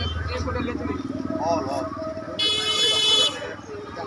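A single horn blast lasting just under a second, a little past the middle, over the chatter of people standing around. A low hum fades out about a second in.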